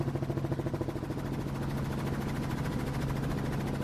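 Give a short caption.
Helicopter in flight heard from inside the cabin: a steady engine and rotor drone.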